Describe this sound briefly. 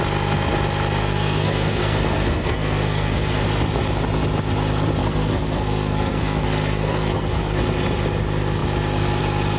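Engine of a Kubota running steadily at a constant speed, with the rumble and hiss of the ride on a gravel road.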